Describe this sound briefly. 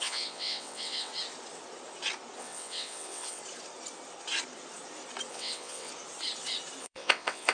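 A mason's steel trowel scraping mortar along the top of a brick wall and tapping bricks into place, with short scrapes and sharp clinks.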